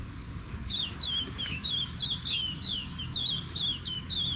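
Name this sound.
bird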